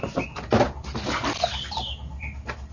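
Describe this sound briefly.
Plastic tank and lid of a portable upholstery cleaner being handled and wiped with a cloth.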